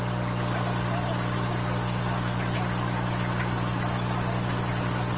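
Aquarium wet/dry filtration running: steady trickling water with a constant low pump hum.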